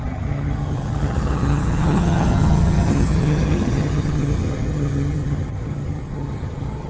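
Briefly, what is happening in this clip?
A road vehicle passing by.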